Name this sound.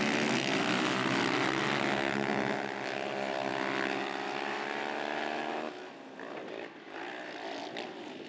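quad bike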